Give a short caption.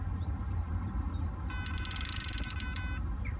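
Carp fishing bite alarm beeping in bursts, with the rapid ticking of line running off the reel's spool: a fish taking line on a run.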